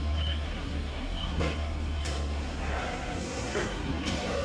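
Mori Seiki Duraturn 2050 CNC lathe being jogged by hand: the axis drives whine briefly as the slides move, with several clunks and a few short high beeps over a steady low machine hum.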